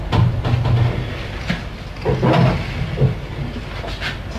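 A few light knocks and clatters of kitchen things being handled, the loudest nearly two and a half seconds in, over a faint low hum.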